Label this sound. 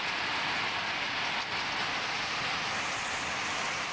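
rain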